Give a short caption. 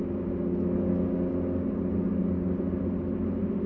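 Honda Civic Type R FD2's 2.0-litre K20A four-cylinder engine and exhaust running at steady cruising revs. The note shifts in pitch a few times as the throttle changes, and there are a few sharp clicks.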